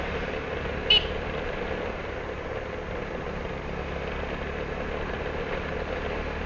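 Motorcycle running at a steady pace with wind and road noise, heard from the rider's own bike.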